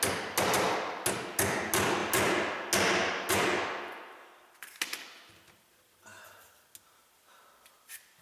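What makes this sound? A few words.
hammer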